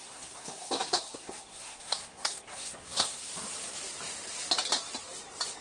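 Metal ladle scraping and clanking against a wok as noodles are stir-fried, in irregular strokes over a steady hiss.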